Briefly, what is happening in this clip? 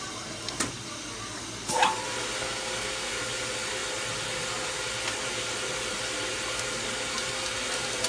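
CM0203B automatic bar chamfering machine running.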